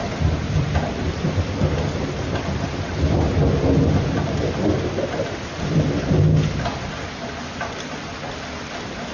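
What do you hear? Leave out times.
Strong wind buffeting the camera's microphone in irregular low rumbling gusts over a steady hiss of wind and rain.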